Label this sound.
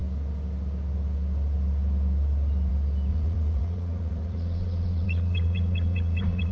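outdoor rumble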